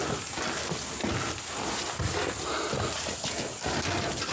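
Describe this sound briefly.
Irregular footsteps, knocks and scrapes as a person picks his way over loose boards and rubble out of a collapsed shack, over a steady high hiss.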